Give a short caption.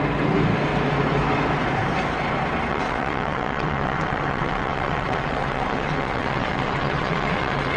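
Dump truck's 8.2-litre V8 diesel engine running steadily.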